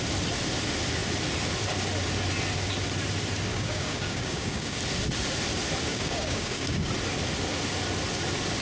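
Steady, even hiss of outdoor background noise, with a few faint sharp clicks about a third of the way in and again past the middle.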